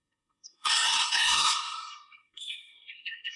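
A male green junglefowl crowing once, about half a second in: a short, harsh call in three quick parts. A quick run of short, high chirps follows near the end.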